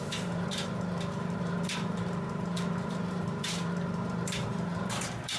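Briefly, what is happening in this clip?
Vintage New World tumble dryer running: a steady motor hum with the clothes knocking and clicking in the turning drum.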